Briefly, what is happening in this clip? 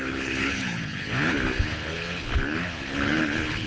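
Honda CRF250R single-cylinder four-stroke motocross engine heard onboard while racing, its revs repeatedly climbing and falling off as the rider works the throttle through the track.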